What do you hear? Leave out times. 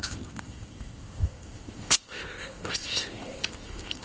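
Mouth noises of eating freshwater snails (ghonghi): sucking the snail meat out of the shell and chewing, heard as short slurps and wet clicks at irregular intervals.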